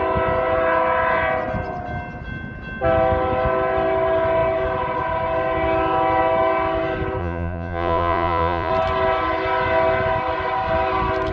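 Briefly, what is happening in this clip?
Diesel locomotive's multi-chime air horn blowing long, sustained chord blasts as the train approaches, growing louder.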